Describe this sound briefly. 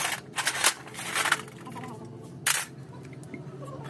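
Short metallic clicks and rattles of small valve-gear parts (springs, retainers, keepers) being worked loose and handled on a tractor's cylinder head.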